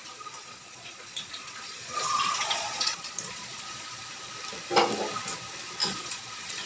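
Pakoda fritters deep-frying in hot oil in a kadai: a steady sizzle with scattered crackles, getting louder and busier near the end as a metal slotted spoon turns them, with the occasional clink of the spoon against the pan.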